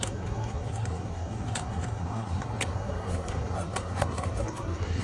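Scattered light clicks and ticks of a flathead screwdriver turning a worm-gear hose clamp loose, and of the coolant overflow hose being worked off the radiator filler neck, over a steady low hum.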